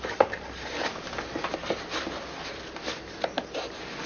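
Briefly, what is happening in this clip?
Sneaker laces being pulled tight and tied: irregular short rustles of lace and shoe fabric with sharp little ticks and snaps scattered through.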